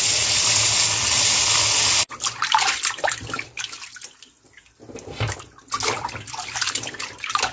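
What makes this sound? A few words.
water splashing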